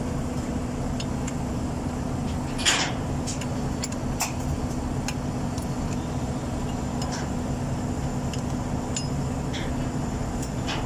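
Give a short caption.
Steel box-end wrench clicking and scraping on bell-housing bolts as they are loosened.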